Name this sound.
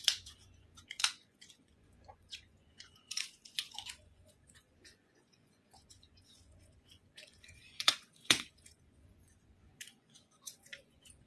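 chewing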